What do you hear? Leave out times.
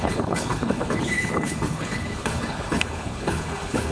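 Freight cars (covered hoppers and tank cars) rolling past, a steady rumble with clatter of wheels over the rail. Brief high-pitched wheel squeals come several times.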